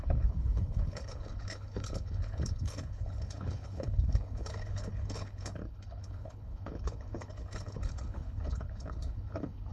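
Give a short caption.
Dogs eating from metal bowls: rapid, irregular clicks and crunches of chewing, with food knocking against the bowls, over a steady low hum.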